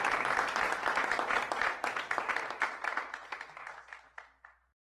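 Audience applauding, the clapping steadily dying away to a few last scattered claps before stopping.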